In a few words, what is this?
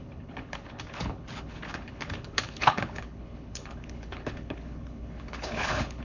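plastic packaging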